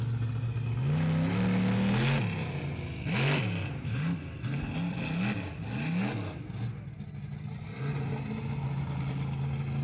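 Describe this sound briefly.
Bigfoot monster truck's engine idling.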